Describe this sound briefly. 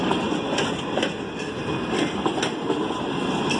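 Green Line express passenger coaches rolling past close by, the wheels clattering over the rail joints in a steady run of knocks over the rumble of the running gear.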